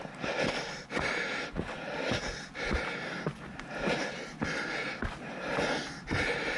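Hiker's footsteps on a rocky forest trail, about two steps a second, with the hiker's breathing heard between them on the climb.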